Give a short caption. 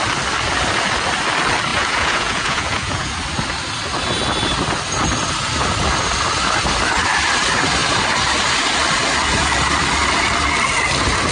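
Motorcycle riding through city traffic.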